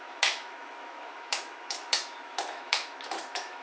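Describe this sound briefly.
Bar of dark chocolate being snapped into pieces by hand, the pieces dropping into a bowl: about a dozen sharp snaps and clicks at uneven intervals.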